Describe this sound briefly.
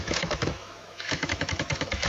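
Fast typing on a computer keyboard.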